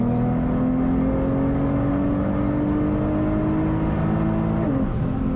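Nissan GT-R R35's twin-turbo V6 heard from inside the cabin, its note climbing steadily under acceleration and then dropping sharply about five seconds in as the gearbox shifts up, over steady road noise.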